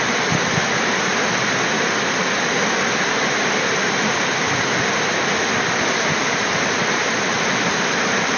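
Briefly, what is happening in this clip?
Water pouring over a river dam's curved spillway: a steady, even rush.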